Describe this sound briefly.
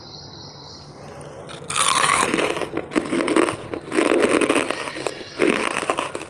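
Lumps of charcoal being bitten and chewed: a quiet start with a few light clicks.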